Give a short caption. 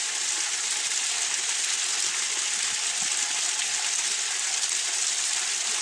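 Two streams of water pouring from stone channel spouts and splashing onto the stone below, a steady unbroken rushing hiss.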